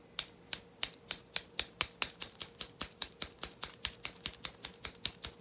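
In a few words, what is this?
finger snap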